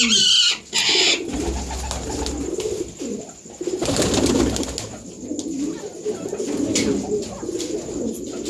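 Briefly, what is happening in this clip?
Domestic pigeons cooing steadily.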